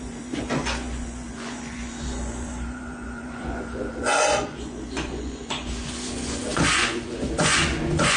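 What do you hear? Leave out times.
Steel automatic-transmission parts (clutch drums and gear sets) set down and shifted on a workbench, giving scattered metal clunks and scrapes.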